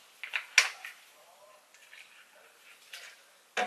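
A few sharp clicks and light knocks, the loudest about a second in, with another short knock near the end.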